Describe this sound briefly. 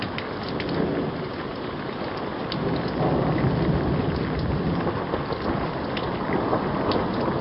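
Thunderstorm.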